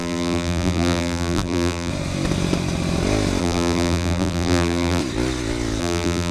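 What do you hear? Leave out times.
Honda CRF250X dirt bike's single-cylinder four-stroke engine under way, its pitch rising and falling again and again as the throttle is opened and shut.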